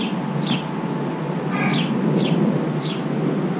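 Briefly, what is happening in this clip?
A small songbird chirping over and over.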